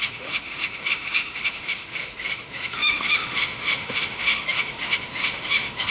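Peregrine falcon giving its harsh, rapidly repeated kak-kak-kak alarm call at about three to four calls a second, growing louder about halfway through: an adult scolding a person at its nest.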